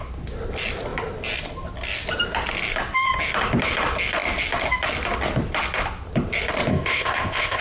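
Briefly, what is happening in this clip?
Hand ratchet clicking over and over as it is swung back and forth, with short squeaks in between, while a spark plug is slowly unscrewed from the cylinder head with a 14 mm thin-wall spark plug socket on a long extension.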